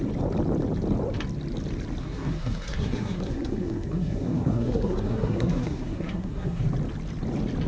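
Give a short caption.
Wind buffeting the microphone over water washing along the hull of a Yamaha 24 sailboat ghosting along in light air.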